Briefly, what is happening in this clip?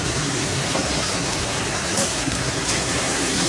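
Steady loud rushing noise with a low rumble, with a few light crinkles of a water-filled plastic bag being handled.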